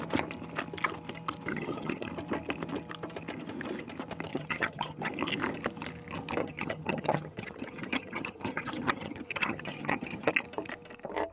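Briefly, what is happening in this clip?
Close-up wet chewing of a lettuce wrap filled with spicy stir-fried chicken, over dense irregular crackling and bubbling from the sauce heating on an electric grill pan.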